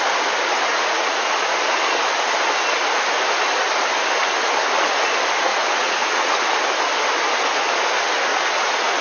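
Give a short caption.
Steady rush of bayou water running over and around shallow rocks, an even hiss with no breaks.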